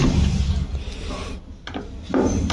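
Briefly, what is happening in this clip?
Hands and a screwdriver working on a front-load washing machine's detergent dispenser housing: scattered sharp knocks and clicks of plastic and metal parts.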